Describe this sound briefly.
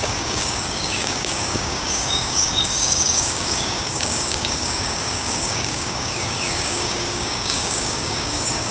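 A steady, high-pitched insect chorus in a summer field. Over it come faint rustling and two sharp clicks as a burlap tree wrap is handled and lifted off a stump.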